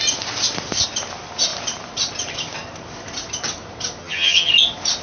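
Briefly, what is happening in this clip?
Rabbit chewing fresh parsley.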